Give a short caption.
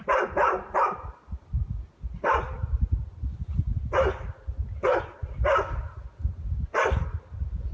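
A dog barking over and over.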